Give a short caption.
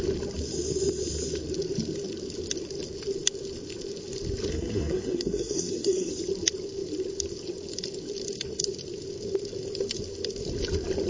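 Steady underwater bubbling and rushing of air escaping from helmet-diving (sea-walk) helmets fed by a surface air supply.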